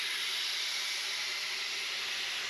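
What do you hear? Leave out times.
Air hissing out of a 4WD tyre through a tyre deflator that holds the valve core out for fast deflation, letting the tyre down from about 40 psi toward 15 psi for soft sand.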